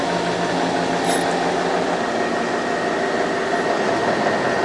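Fishing boat's engine running steadily under a wash of wind and sea noise, as the boat is held in position.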